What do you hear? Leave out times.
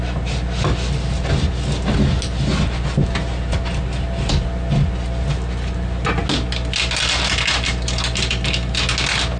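A sticker being handled and pressed onto a wooden wall: scattered light taps and knocks.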